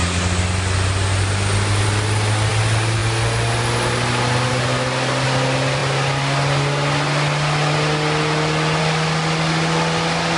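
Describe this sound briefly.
Mk7 VW Golf GTI's turbocharged 2.0-litre four-cylinder running on a rolling-road dyno, with a high whine rising steadily with road speed.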